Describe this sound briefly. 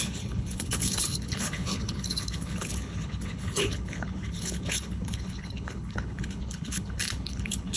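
Striped skunk biting and chewing a celery stalk: irregular sharp crunches of the crisp stalk, now sparse, now in quick runs.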